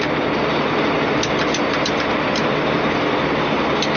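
Diesel engine running steadily at idle, with light irregular clicks on top.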